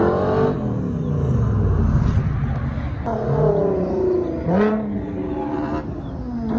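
Car engines revving hard as cars accelerate away from the roadside. The engine note drops and then climbs sharply several times, with the loudest rise about five seconds in, around the moment a Nissan GT-R passes.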